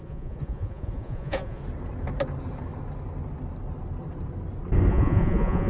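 Car engine and road noise heard from inside the cabin as the car creeps forward, with a few sharp clicks about one and a half and two and a half seconds in. Near the end it cuts to a louder, rougher rumble of another car driving.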